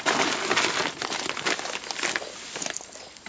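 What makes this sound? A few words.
rustling leaves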